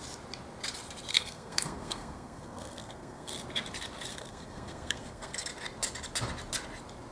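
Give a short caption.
A small foil seed sachet being torn open and crinkled in the hands.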